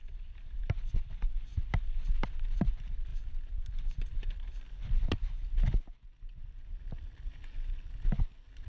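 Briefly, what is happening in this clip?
Mountain bike ridden fast down a rough dirt and gravel trail: wind rush on the microphone with tyre noise on loose ground, and frequent sharp rattles and knocks from the bike over bumps.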